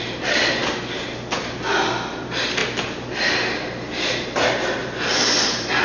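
A woman breathing hard, with short, forceful exhalations about once a second, from the exertion of burpee-style star push-ups.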